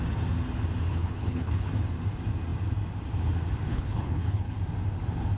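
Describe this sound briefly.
Double-stack container well cars of a BNSF intermodal train rolling past close by: a loud, steady low rumble of steel wheels on the rails.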